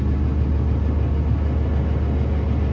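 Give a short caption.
Samsung front-loading washing machine running, its drum motor humming steadily with a fast even pulse.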